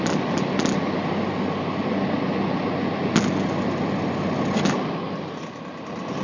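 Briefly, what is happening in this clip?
Holmes fan heater's fan motor running on high heat, heard close up at its grille: a steady rush of air with a faint hum.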